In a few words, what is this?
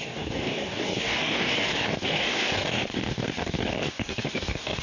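firework fountain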